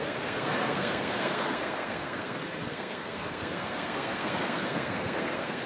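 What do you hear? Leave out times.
Black Sea storm surf.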